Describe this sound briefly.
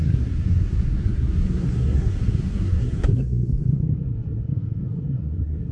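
Outdoor street ambience.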